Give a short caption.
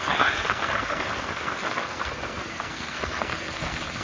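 Motorboat engine running steadily under way, with a continuous hiss of water rushing and splashing along the hull.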